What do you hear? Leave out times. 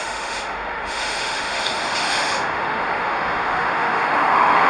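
Steady rushing of wind and road traffic heard while riding a bicycle along a street.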